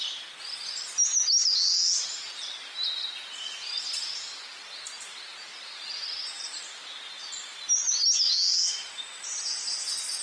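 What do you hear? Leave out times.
Birds singing.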